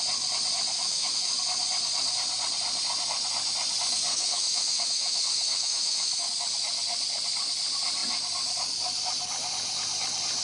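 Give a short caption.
Cotswold Heritage Perseus model steam engine running under steam, with a loud, steady hiss.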